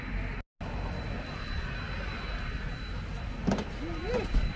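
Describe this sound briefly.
Steady rumble of jet aircraft engines with a faint high whine running through it, under indistinct voices.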